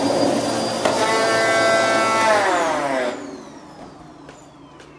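Upright vacuum cleaner running with a loud rush of air, then switched off: a click about a second in, a whine that sinks in pitch, and the noise dropping away about three seconds in, leaving a faint falling whine as the motor spins down.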